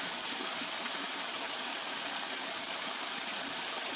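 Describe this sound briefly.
Small waterfall pouring in thin streams and drops off a rock overhang and splashing into a shallow pool: a steady, hissing splash with no change.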